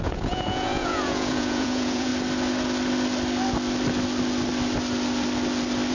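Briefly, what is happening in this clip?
Motorboat engine running with a steady hum.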